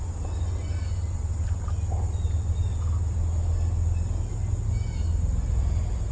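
Creek-side ambience: a low rumble on the microphone, growing slightly louder, under a steady high-pitched insect drone, with a few faint short chirps.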